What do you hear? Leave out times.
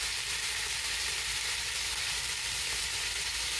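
Pork-wrapped eggplant rolls sizzling steadily in olive oil in a frying pan, with a few light clicks of a utensil against the pan.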